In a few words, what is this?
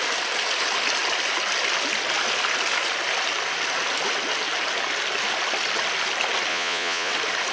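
stream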